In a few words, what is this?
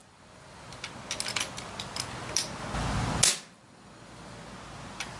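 air rifle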